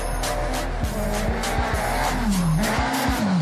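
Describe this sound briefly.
Rally car engine at high revs on a gravel stage, its pitch repeatedly dropping and climbing back as the driver shifts and lifts off.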